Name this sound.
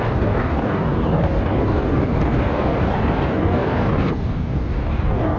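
wind noise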